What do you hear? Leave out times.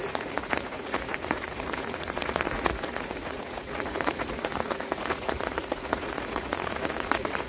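Heavy pouring rain, a steady wash with dense close drop hits, the rain drumming on the umbrella held over the microphone and on a wooden deck.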